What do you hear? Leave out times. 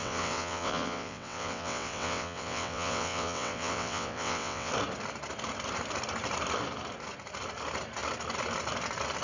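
Drag-race car engines idling loudly.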